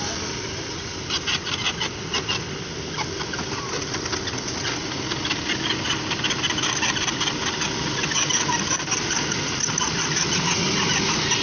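Kobelco SK220XDLC crawler excavator's diesel engine running under load while the machine works, growing slowly louder, with many rapid metallic clicks and clanks through it.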